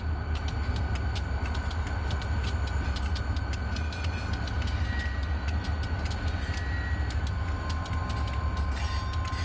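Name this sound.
freight train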